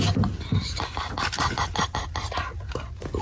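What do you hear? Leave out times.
A catfish being measured with a tape measure on the deck of an aluminum jon boat: many small scattered clicks of the tape and handling.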